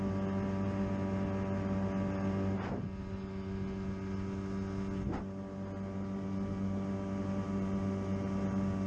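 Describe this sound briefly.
Mercury Mark 28 two-cylinder two-stroke outboard motor on a small hydroplane, speeding up.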